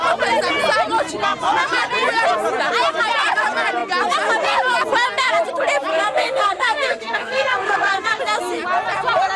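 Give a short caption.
A woman speaking loudly and emphatically, with other voices talking over one another around her.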